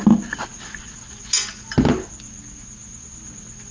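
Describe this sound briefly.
Hands working the wire connection and rubber-sleeved glass neon tube among foam packing in a cardboard box.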